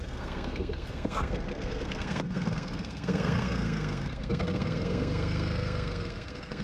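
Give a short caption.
Small outboard motor on a solo skiff running under way, with wind on the microphone and water splashing.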